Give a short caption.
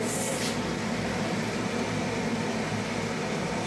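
A steady low rumbling hum, with a few light metallic clicks.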